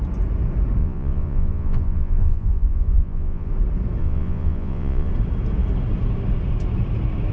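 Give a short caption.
Car driving through city streets: a steady low rumble of engine and road noise, with a few faint clicks.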